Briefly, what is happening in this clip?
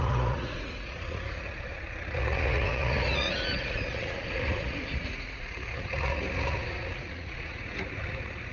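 Diesel engines of JCB 3DX backhoe loaders running.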